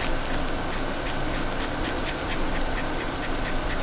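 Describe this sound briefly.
Cotton swab rubbing across an old watch dial: light scratchy rubbing with many small clicks, over a low steady hum.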